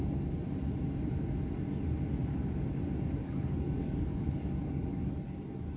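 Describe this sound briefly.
Jet airliner engines and cabin noise heard from inside the cabin on the ground.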